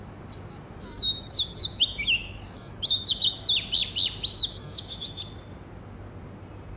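Oriental magpie-robin singing: a quick run of varied whistled notes, many sliding down in pitch, starting about half a second in and stopping about five and a half seconds in, over a faint steady background hiss.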